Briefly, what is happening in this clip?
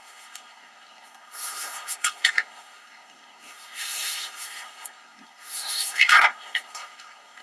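Sheets of scrapbook paper handled on a cutting mat: scattered light taps and rustles.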